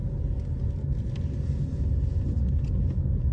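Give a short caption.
Car driving.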